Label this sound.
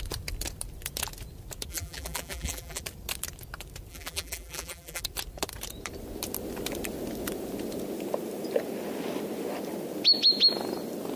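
melting ice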